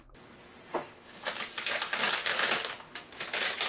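Paper-bag puppets rustling and crinkling as they are jostled and knocked about. After a single tap about a second in, a rapid, irregular patter of paper noise runs on to the end.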